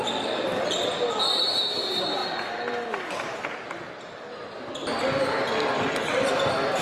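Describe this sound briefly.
Live game sound in a basketball gym: a ball bouncing on the hardwood as it is dribbled, sneakers squeaking, and a hall full of voices chattering and calling.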